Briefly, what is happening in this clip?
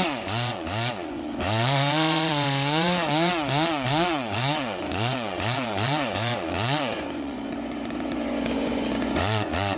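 Two-stroke chainsaw cutting through a large log at full throttle.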